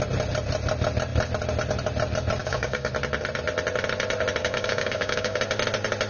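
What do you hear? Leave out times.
Outboard motor running out of the water on garden-hose flushing water, its propeller spinning in a guard ring and its exhaust spraying water from the hub.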